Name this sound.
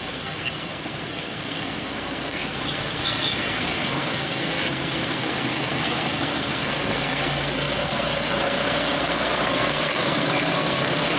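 vehicle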